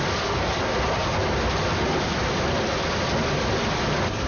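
Steady rushing hiss of water spraying at a coal-mining machine at the coal face, over low machine running noise. The sound changes abruptly and thins near the end.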